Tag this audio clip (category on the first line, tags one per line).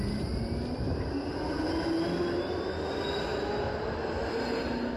Soundscapes > Urban
Tram
Rail
Trains